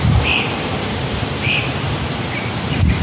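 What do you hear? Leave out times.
Small birds chirping in short, repeated calls over a faint hiss, with a few low thumps.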